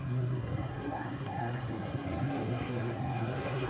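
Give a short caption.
A steady low rumble with a hum, mechanical in kind.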